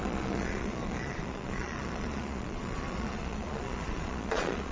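Steady outdoor yard noise, with a few faint bird calls early on and a single sharp knock about four seconds in.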